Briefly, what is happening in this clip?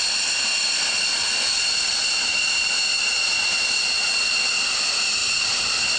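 The X-47B's Pratt & Whitney F100 turbofan running at taxi power, a steady high-pitched jet whine with several held tones over a rushing noise.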